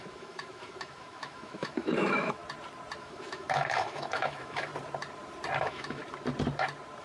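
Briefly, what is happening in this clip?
Scattered light clicks and knocks of a small LED circuit board and other small items being handled and set down on a cluttered workbench, over a faint steady hum.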